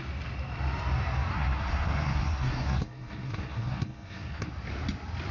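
Fireworks going off close by: a dense rushing hiss with a low rumble for about three seconds, then a string of sharp bangs and crackles about half a second apart.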